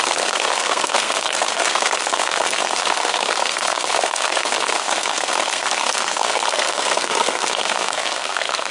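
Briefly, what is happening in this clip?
Steady rainstorm falling on a tarp and an open plastic MRE pouch beneath it, a dense hiss of many small drop hits.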